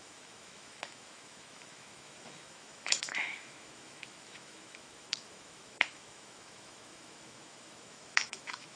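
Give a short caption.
Scattered sharp clicks and crackles of stiff plastic toy packaging being worked at by hand, as a part is pried out of it.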